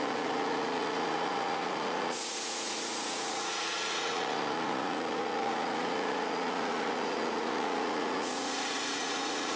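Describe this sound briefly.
R46 subway train departing a station.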